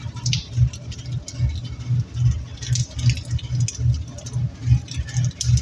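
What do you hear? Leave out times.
Heavy rain pattering.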